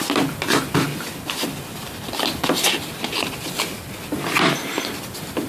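Yu-Gi-Oh trading cards being handled: a run of soft card slides and flicks, with one sharper click about three-quarters of the way through.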